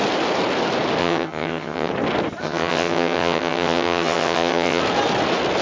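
Strong wind rushing over the microphone on a boat at sea: a loud, steady noise that drops out briefly twice, about one and a half seconds in and again a second later.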